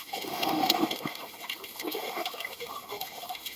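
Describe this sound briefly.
Scuba diver breathing through a regulator underwater.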